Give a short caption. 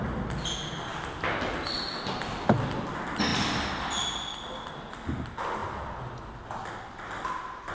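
Table tennis balls clicking off paddles and tables in irregular runs of sharp knocks from play at this and neighbouring tables, some with a short high ring.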